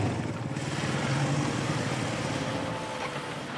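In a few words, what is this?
car engine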